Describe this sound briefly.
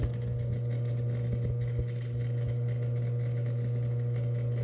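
Stick welding with a Vulcan Commander 225 transformer arc welder, running a stringer bead. The electrode arc crackles and buzzes steadily with a strong low hum.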